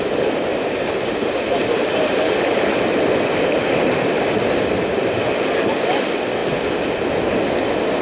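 Whitewater river rapids rushing and churning around an inflatable raft, a steady roar of water.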